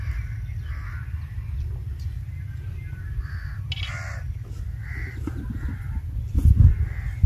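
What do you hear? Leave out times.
Birds calling on and off over a low steady rumble.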